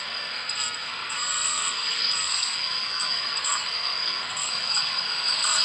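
ZSSK class 757 diesel locomotive approaching at the head of a passenger train, its engine and the running noise of the train growing steadily louder.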